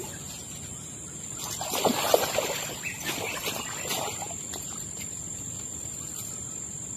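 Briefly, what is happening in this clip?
A hooked toman (giant snakehead) thrashing and splashing at the water's surface several times during the fight, over a steady high-pitched drone of insects.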